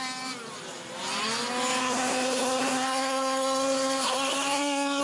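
Small two-stroke petrol engines of 1/5-scale RC trucks buzzing at a high pitch. The engine note dips about a second in, then climbs back up and holds steady as a truck accelerates along the ice track.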